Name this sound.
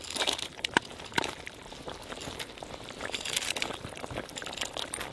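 raisins pouring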